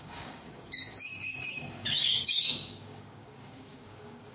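Java sparrows calling from a small wire cage: a quick run of high chirps, starting about half a second in and lasting about two seconds, in two groups.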